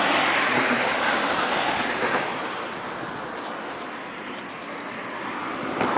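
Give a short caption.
Street traffic noise.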